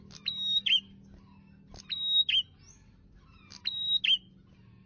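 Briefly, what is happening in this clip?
Caged red-headed prenjak singing continuously.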